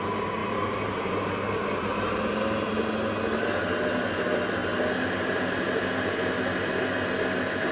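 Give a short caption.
Electric mixer running steadily as it beats the cheesecake filling while melted white chocolate is added, its whine creeping slightly higher in pitch.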